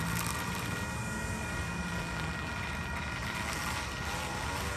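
Steady outdoor traffic noise with a faint constant whine, and a vehicle going by in the last second or two.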